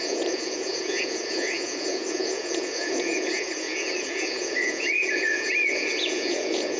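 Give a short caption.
Steady chirping of crickets.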